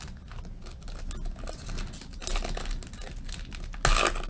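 Trading-card pack wrapper being torn open and crinkled by hand: a run of faint crackles, with a louder burst of crinkling near the end.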